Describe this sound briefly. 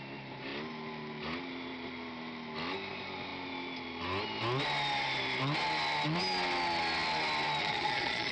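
Bored and ported Cuyuna 440 two-stroke twin engine with a 36mm Mikuni carburetor, revved while stationary. It idles.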